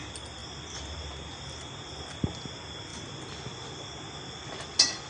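Crickets trilling steadily in the background, a thin high-pitched drone. There is a soft knock about halfway through and a sharp click near the end.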